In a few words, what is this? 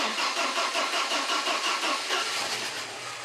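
car engine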